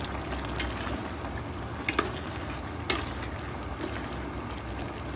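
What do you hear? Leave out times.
Slotted metal spatula stirring chicken pieces through simmering soy-ginger sauce in a metal pot.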